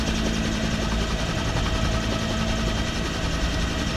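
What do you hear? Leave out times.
Helicopter's turbine engine and rotor running steadily in flight, heard inside the cabin with its door open.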